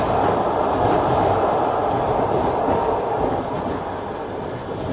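Passenger train running at speed, heard from inside a carriage: a steady rush and rumble of the wheels on the rails that eases slightly in loudness about three and a half seconds in.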